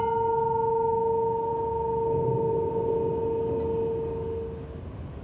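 A bell struck once at the very start, its clear tone ringing on and slowly fading away about four and a half seconds in, heard through the hall's speakers.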